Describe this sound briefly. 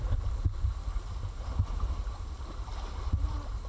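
Rushing whitewater around an inflatable raft, with heavy wind buffeting on the action camera's microphone.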